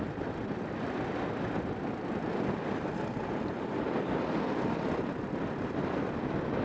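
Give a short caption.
Racing kart engine running at speed, heard from the kart's onboard camera, with wind buffeting the microphone.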